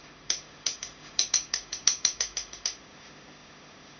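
Wooden chopsticks clicking together in a run of sharp taps that speeds up to about six a second, then stops about three seconds in.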